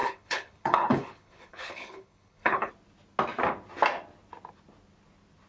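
Stack of wooden boards being set down and shuffled on the metal table of a miter saw, knocking and scraping against the table and fence in a series of short clatters that stop about five seconds in.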